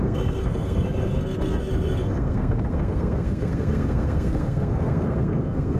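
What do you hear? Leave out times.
Heavy wind noise buffeting the microphone of a KTM sport motorcycle riding at speed, with its engine running underneath.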